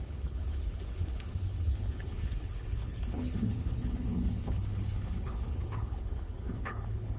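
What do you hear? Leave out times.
Marinated chicken pieces sizzling on the grate of a charcoal grill over very hot coals, with wind rumbling on the microphone.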